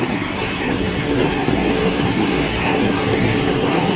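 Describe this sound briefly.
Taiwan Railway EMU300 electric multiple unit departing, its passing cars making an even running hum over wheel-on-rail noise.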